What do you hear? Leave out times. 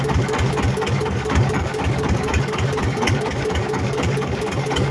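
Small fishing boat's engine running steadily, a fast, even chugging throughout.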